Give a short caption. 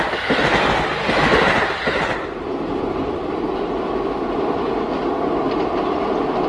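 JR Hokkaido 711 series electric train passing close by, its wheels clacking in a quick rhythm over the rail joints.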